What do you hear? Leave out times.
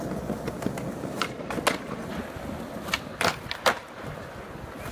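Skateboard wheels rolling over smooth pavement, with many sharp clacks of the board's tail popping and the wheels landing.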